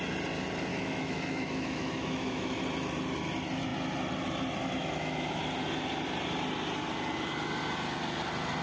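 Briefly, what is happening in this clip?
Diesel tractor engine running under load while hauling a heavily loaded sugarcane trolley, steady, with its pitch slowly drifting up and down.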